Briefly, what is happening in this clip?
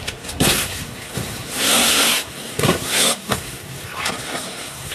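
Breaths blown into the valve of a sleeping pad: several bursts of rushing air.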